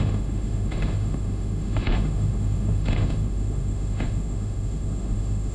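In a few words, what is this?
footsteps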